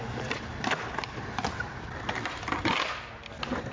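Skateboard on concrete: wheels rolling, with a series of sharp clacks as the board's tail and deck strike the ground during flatground tricks.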